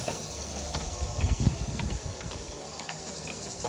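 Cicadas chirring steadily with a fine pulsing texture, with a few low thumps and clicks of phone handling on the microphone around the middle.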